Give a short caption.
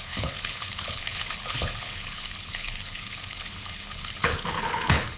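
Sliced onions and ginger sizzling in oil in a glass pot while a wooden spatula stirs them, knocking and scraping against the glass.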